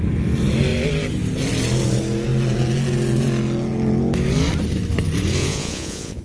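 Off-road drag vehicles' engines accelerating hard on a sand drag launch, the engine pitch climbing about a second in, holding steady, then climbing again later.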